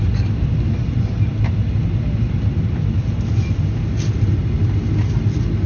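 Steady low rumble of a Boeing 737-800's cabin, heard inside from a passenger seat, with the engines and air conditioning running. A few faint clicks sound over it.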